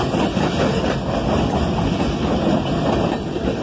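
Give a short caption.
Freight cars rolling past at close range.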